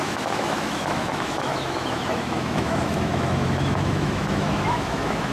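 Outdoor campsite ambience: a low engine hum in the background, scattered short clicks and faint bird chirps, with distant voices.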